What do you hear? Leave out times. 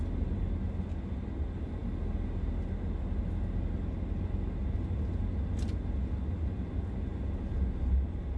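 Car driving slowly on a dirt road, heard from inside the cabin: a steady low rumble of engine and tyres, with a few light clicks or rattles here and there.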